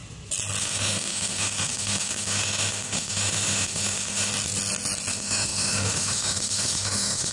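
Stick (shielded metal arc) welding: the electrode's arc strikes about half a second in and then crackles and sizzles steadily, over a steady low hum, while a second bead is run along a shaft overlapping half of the first one.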